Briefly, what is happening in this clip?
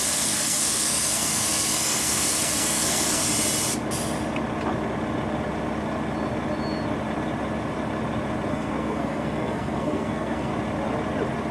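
MCI J4500 diesel motor coach drawing up and stopping, its engine getting louder as it nears.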